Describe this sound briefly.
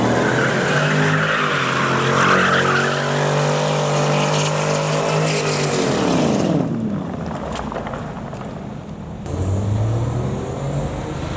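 A car drifting in circles.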